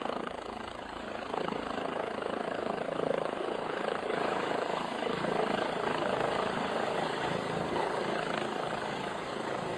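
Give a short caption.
Eurocopter EC135 rescue helicopter running with its rotors turning on the pad. The noise grows slowly.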